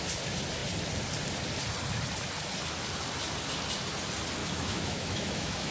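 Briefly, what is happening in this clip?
Steady rain falling on a garden, with scattered sharp ticks of drops striking nearby surfaces.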